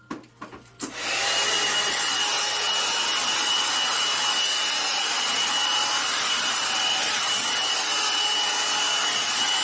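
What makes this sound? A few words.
hair dryer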